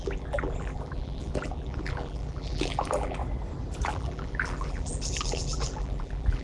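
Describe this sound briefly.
Water dripping and trickling off a kayak paddle as it dips, with scattered small splashes and clicks, and birds calling now and then.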